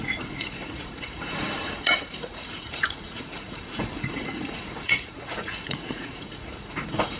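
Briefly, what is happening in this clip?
Metal fork and knife clinking and scraping against a ceramic plate in scattered sharp ticks, with soft chewing in between.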